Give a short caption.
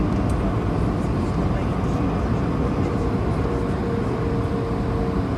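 Cabin noise of an Airbus A220-300 taxiing onto the runway: a steady rumble and hum from its Pratt & Whitney PW1500G geared turbofans at low power, heard through the fuselage beside the wing.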